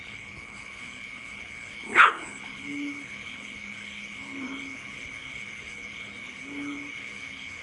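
A small puppy gives one short, sharp bark about one and a half seconds in. Behind it runs a steady high trill, with a soft low call repeating about every two seconds.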